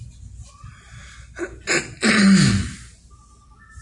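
A person sneezing: two quick catches of breath, then one loud sneeze with a falling voice about two seconds in.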